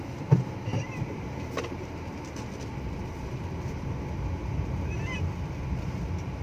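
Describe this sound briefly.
Steady road and engine noise inside a moving car's cabin.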